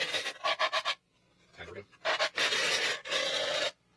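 A clear plastic cup rubbed by hand on a disc of sandpaper: a rasping scrape in two spells of about a second and a half, with a pause between. The plastic is being roughed up so epoxy will adhere.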